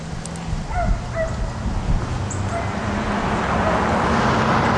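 A pickup truck approaching on the paved road, its engine and tyre noise growing steadily louder through the second half. A few faint short calls sound about a second in.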